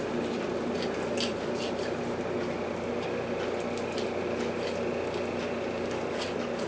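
Knife cutting raw chicken breast away from the bone: faint wet squishing and a few light clicks over a steady hum.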